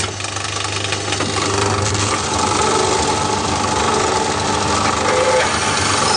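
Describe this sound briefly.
Metalworking lathe running steadily under power while a twist drill fed from the tailstock bores through a spinning aluminium bar. This is the pilot drill, about 50 thou under the finished half-inch size, or the finishing drill.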